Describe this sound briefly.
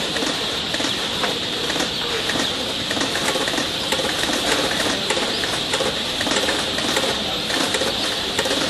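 A crowd of day-old chicks peeping continuously in crates, a dense, high chorus of cheeps with many light clicks scattered through it.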